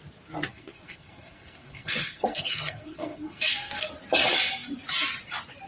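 Metal cookware and utensils clinking and scraping in a handful of short strokes, the loudest of them in the middle.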